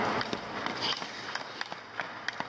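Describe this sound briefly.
Hockey skates on rink ice.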